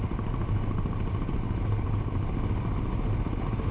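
Royal Enfield Bullet 500's single-cylinder engine running steadily at cruising speed, mixed with wind and road noise.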